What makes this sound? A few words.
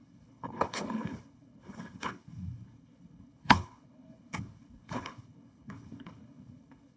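slime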